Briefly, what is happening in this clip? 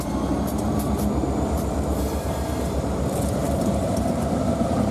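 Diesel freight locomotive's multi-tone air horn sounding the grade-crossing signal: long, long, short, long. The engine grows louder as it approaches.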